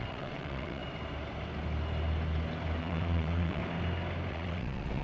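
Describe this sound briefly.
Hino 500 concrete mixer truck's diesel engine running while the drum is washed out after a pour.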